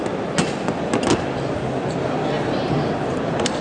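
A few sharp clicks as a large Kupilka folding knife with a magnetic catch is worked open, over a steady babble of voices.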